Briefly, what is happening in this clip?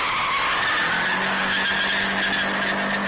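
A car driving: steady road and engine noise.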